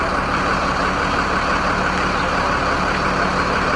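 Fire truck's engine running steadily, a constant low hum under a steady hiss, as it powers the raised aerial ladder platform.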